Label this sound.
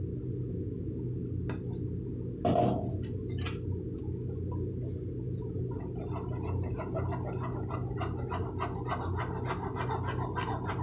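spoon scraping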